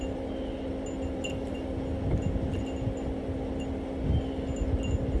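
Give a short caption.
Light, high chiming notes ringing on and off over a steady low hum.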